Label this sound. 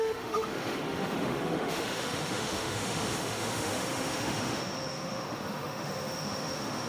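steam train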